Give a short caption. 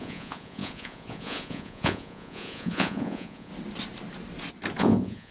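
Scattered soft rustles and small clicks of household things being handled, with a few sharper knocks.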